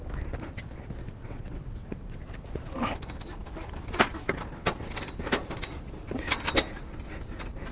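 Footsteps climbing rusty iron steps and rock, irregular scuffs and sharp metallic clinks that grow louder from about three seconds in.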